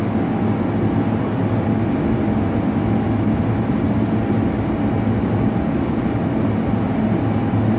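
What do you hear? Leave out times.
Steady low drone of a running motor, unchanging in pitch.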